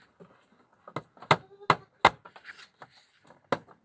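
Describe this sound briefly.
Goats in a pen.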